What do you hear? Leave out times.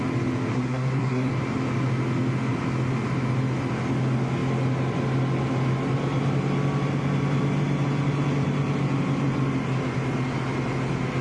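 Three Honda 250 hp V6 outboard motors running together under way at speed, a loud, steady drone that holds even throughout.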